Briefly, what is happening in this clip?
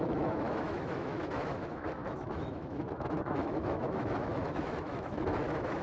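Wind buffeting the microphone.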